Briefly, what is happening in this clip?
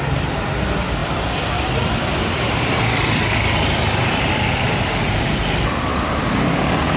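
Street traffic: motorbikes and cars running past at close range, their engine noise swelling and fading several times over a steady low rumble.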